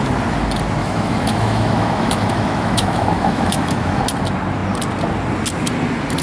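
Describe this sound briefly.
Steady city traffic noise from cars on a nearby road.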